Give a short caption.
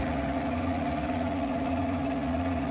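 Hyd-Mech S-20A Series II horizontal bandsaw running steadily in automatic mode, its hydraulic pump and blade drive humming.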